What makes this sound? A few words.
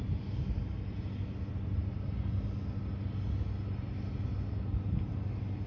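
floatplane engine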